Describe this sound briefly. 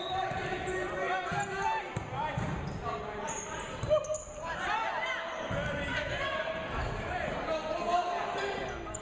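Volleyball play on a hardwood gym court: voices of players and onlookers calling and talking over one another.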